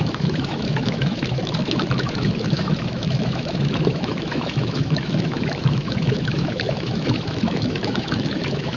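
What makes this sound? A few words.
water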